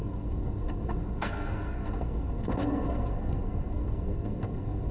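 Small clicks and taps of electrical wires and a plastic conduit junction box being handled while the wires are joined, with one louder knock a little past the middle. A steady low rumble runs underneath.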